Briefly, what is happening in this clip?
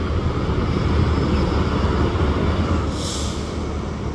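Diesel city buses running at a stop, with three short air-brake hisses.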